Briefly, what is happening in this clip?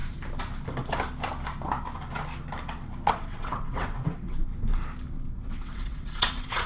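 Hockey card packs being torn open, their wrappers crinkling and crackling in irregular rustles, as the cards inside are pulled out and handled.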